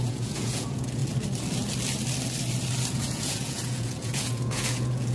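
Supermarket ambience: a steady low hum, with plastic wrapping crinkling in short patches as a bagged bunch of celery is handled and put in the shopping cart.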